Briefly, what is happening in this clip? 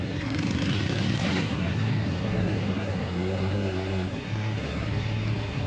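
Off-road buggy engine running, its pitch rising and falling as the throttle changes.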